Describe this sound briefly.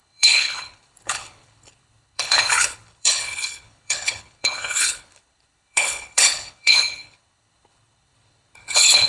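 A metal spoon stirring chopped tomato chutney in a glass bowl and scraping it out onto a plate: irregular clinks and scrapes of metal on glass, coming in short runs with pauses between them.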